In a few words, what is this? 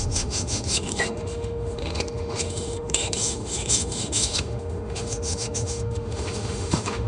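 scraper blade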